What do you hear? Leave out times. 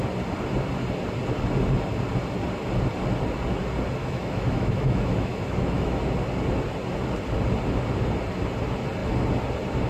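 Steady engine and tyre noise of a car driving along an expressway.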